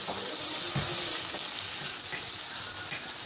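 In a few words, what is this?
frying food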